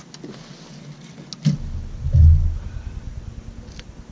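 A sharp knock about one and a half seconds in, then a low rumbling thud through the boat as a fishing rod is yanked from its holder and the hook is set on a fish.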